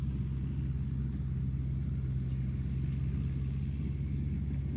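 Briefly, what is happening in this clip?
Small motor and gearbox of a wired toy tractor running steadily under load as it tows a loaded toy truck, a low even hum.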